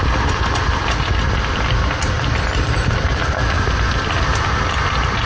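Thick melkkos simmering in a pot, bubbles popping in quick irregular clicks over a steady low rumble. It cuts off suddenly at the end.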